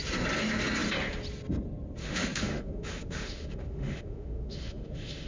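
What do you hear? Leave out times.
Outdoor ambience.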